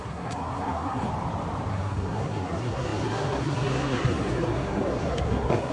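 Steady low rumble of outdoor background noise, like road traffic, growing slightly louder, with a few faint clicks about half a second in and near the end.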